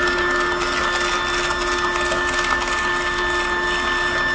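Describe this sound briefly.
Honeywell PC42t desktop thermal-transfer label printer feeding and printing a strip of labels.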